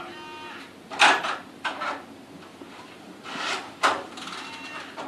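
A handful of sharp knocks and scrapes of someone moving about a room in the dark, the loudest about a second in and again near four seconds.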